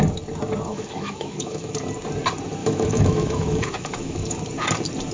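Kitchen faucet running into a stainless steel sink while apples are rinsed under the stream, a steady splashing with a few light knocks.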